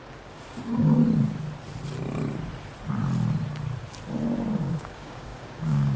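An animal calling: five short, low-pitched calls, each about half a second long, about one a second.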